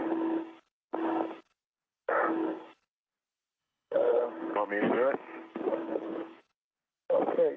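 Space-to-ground radio loop: several short keyed transmissions of thin, indistinct voice, each cutting off abruptly into dead silence, with a steady low hum running under each transmission.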